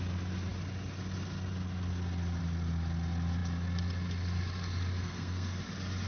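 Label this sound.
combine harvester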